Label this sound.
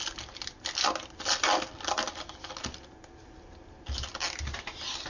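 card pack wrapper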